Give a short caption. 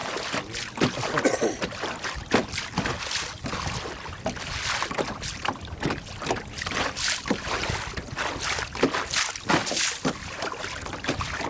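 Water splashing and slapping against a small boat's hull on choppy lake water, in an uneven run of wet splashes.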